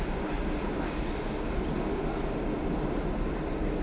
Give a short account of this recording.
soundmap: köln/ nrw, U Bahnfahrt Linie 18 abends, nächste Haltestelle Dom/ HBF, project: social ambiences/ listen to the people - in & outdoor nearfield recordings